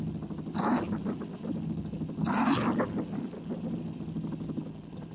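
2012 Harley-Davidson Sportster 883 Iron's 883 cc V-twin running through a Supertrapp 2-into-1 SuperMeg exhaust, just started and settling down to idle, with two short throttle blips about a second and two and a half seconds in. It has a good, deep tone.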